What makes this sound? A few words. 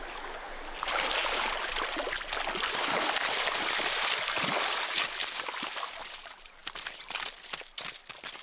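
river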